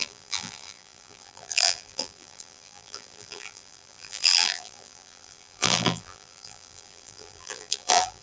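Metal ladle and spoon knocking against a large aluminium cooking pot while stirring and scooping soup: about six separate clinks, the loudest about four seconds in.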